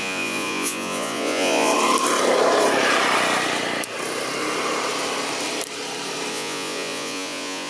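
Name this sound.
vehicle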